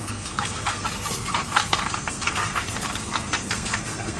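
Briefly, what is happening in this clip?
Footsteps on a hard tiled floor.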